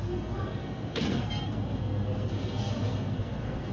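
Steady low electrical hum of an open refrigerated display case in a shop, with one short, sharp noise about a second in.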